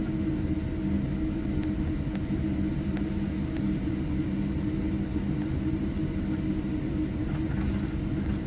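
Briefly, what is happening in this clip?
Steady cabin hum and low rumble inside a Boeing 787-8 airliner as it taxis, with a few steady tones over it.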